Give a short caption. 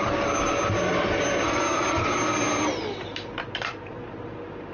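Philips 3000 Series cordless stick vacuum (XC3131/01) running steadily while vacuuming a shag rug: a steady motor whine over rushing airflow.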